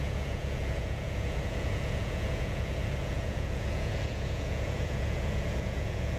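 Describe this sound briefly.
Helicopter in flight, heard from inside the cabin: the steady, loud drone of turbine and rotor, with a strong low hum that does not change.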